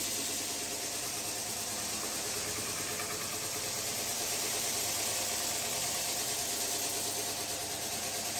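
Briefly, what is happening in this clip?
Terrazzo (chips) floor grinding machine running steadily: a constant motor hum with several steady tones, under the noise of its abrasive stones grinding the stone floor down to clean and level it for polishing.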